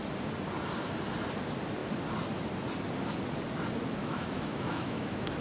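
Pencil scratching faintly on paper in short, repeated sketching strokes. A single sharp click comes near the end.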